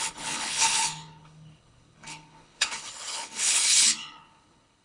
Sound effects > Objects / House appliances
Shovel cling
riding the shovel Recorded with zoom H2n, edited with RX
metal, metallic, shovel